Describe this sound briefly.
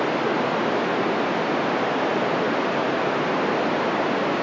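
Steady hiss of static from a VHF FM radio receiver tuned to 145.800 MHz, with no SSTV tones in it: the International Space Station's SSTV signal is lost in the noise with the station only a few degrees above the horizon.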